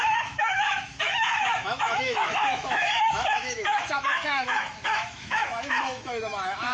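Dogs barking and yelping over and over in a rapid, overlapping run of short calls, the sound of street dogs squaring off.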